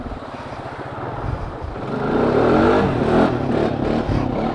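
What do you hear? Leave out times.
Honda FourTrax 420 4x4 ATV's 420 cc single-cylinder engine running at low revs.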